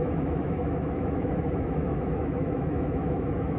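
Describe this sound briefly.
Steady cabin drone of an Airbus A321 in cruise, heard inside the cabin: engine and airflow noise with a low, even hum that does not change.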